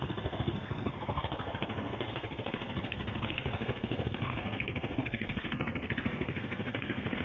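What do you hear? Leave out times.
Kato excavator's diesel engine running steadily as the machine crawls onto a moored boat.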